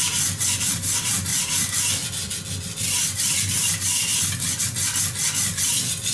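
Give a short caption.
A steel cleaver blade being ground on a coarse silicon carbide combination whetstone: rapid, rhythmic back-and-forth scraping strokes.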